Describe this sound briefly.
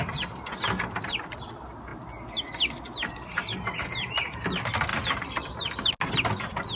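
Several young chicks peeping: a steady stream of short, high peeps, each sliding down in pitch, with a few light taps mixed in.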